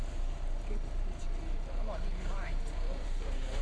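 A loud, steady low rumble that pulses about three times a second, under faint voices of people talking.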